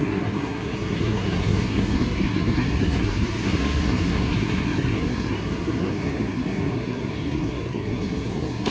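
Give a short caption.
Steady rushing of ocean waves breaking on the shore, with wind rumbling on the microphone.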